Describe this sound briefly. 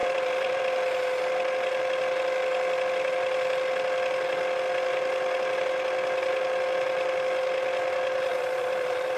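Wood lathe running with a steady whine at one unchanging pitch, while a hand-held chisel shaves the spinning wooden spindle.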